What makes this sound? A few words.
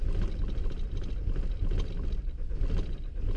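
diesel engine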